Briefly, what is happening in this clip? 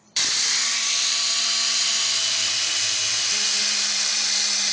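Angle grinder fitted with a red non-woven abrasive polishing disc, running at full speed and buffing a metal hammer head.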